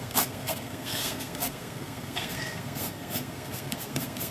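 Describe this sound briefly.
Graphite pencil sketching on sketchbook paper: faint, quick scratchy strokes, many in a row with short pauses between them.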